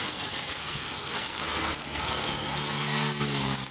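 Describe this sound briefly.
Honda GX35-powered backpack brush cutter running at working speed, its nylon string line cutting grass.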